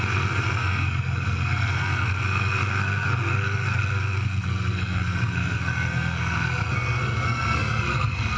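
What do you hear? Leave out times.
Off-road desert race car's engine running steadily at speed, heard from inside the cab, with a constant haze of road and wind noise over the low engine drone.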